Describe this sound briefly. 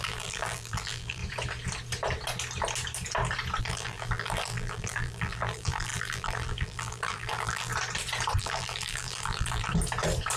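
Crumbled tofu frying in butter in a pan, a steady sizzle with crackling and spitting grease, and a wooden spoon scraping and tapping the pan as it is stirred and broken up.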